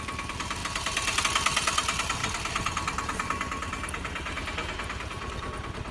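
Auto-rickshaw engine running steadily, heard from on board the vehicle, with a fast, even rhythmic pulsing and a faint thin whine above it.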